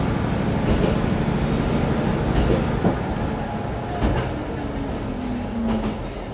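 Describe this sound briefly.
Mizushima Rinkai Railway MRT300 diesel railcar running.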